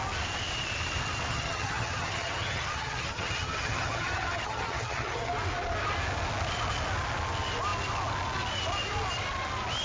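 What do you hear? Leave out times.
Crowd in an arena shouting and calling out over a steady din, many voices overlapping, with some drawn-out high shouts.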